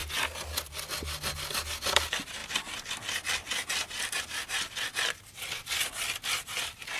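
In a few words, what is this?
wood on stone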